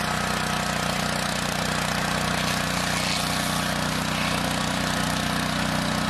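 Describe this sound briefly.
Engine of tree-trimming machinery running steadily at a constant pitch.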